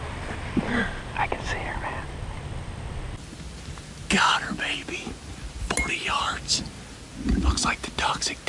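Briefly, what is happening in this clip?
A man whispering in short phrases.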